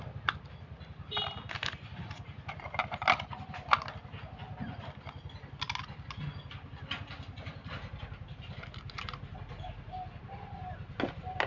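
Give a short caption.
Scattered clicks and clinks of metal parts being handled as a cutting disc and flange washer are fitted onto a mini angle grinder's spindle, over a steady low hum. The grinder is not running.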